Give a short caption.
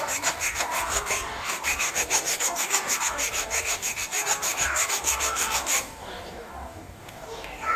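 Hand-held hacksaw blade sawing diagonal grooves into the friction lining of a motorcycle drum brake shoe, in rapid back-and-forth strokes.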